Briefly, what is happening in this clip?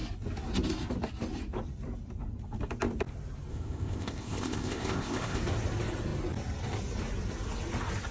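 Water pouring and splashing into the foamy drum of a top-loading washing machine.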